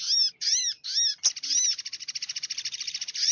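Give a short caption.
Bird-lure recording of pelatuk beras and sogon calls.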